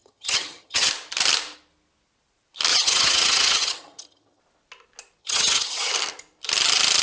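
Impact wrench hammering on the rotor nut of a Triumph Trident T160's crankshaft, trying to undo it against the locked engine: three short bursts, then three longer bursts of about a second each.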